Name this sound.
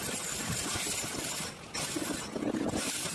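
angle grinder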